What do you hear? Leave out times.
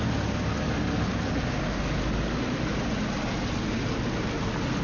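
Diesel engines of loaded light trucks labouring as they crawl through deep mud, loud and steady throughout.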